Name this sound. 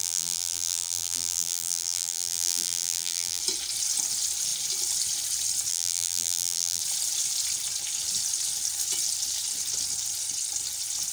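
frying food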